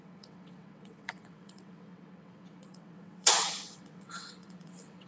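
Scattered computer keyboard and mouse clicks over a faint steady hum. About two-thirds of the way in, a single loud sharp noise that fades within about half a second.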